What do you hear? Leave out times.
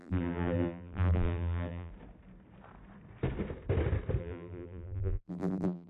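Skateboard wheels rolling on pavement, with a few sharp clacks from the board. The noise changes abruptly several times.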